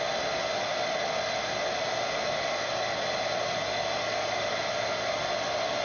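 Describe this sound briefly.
Hair dryer running steadily, a constant blowing rush with a steady whine, drying freshly airbrushed paint on a miniature figure.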